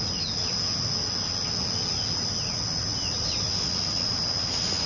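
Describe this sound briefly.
Insects trilling steadily at a high pitch.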